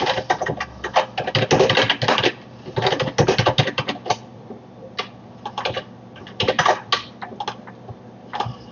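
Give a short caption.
Computer keyboard typing.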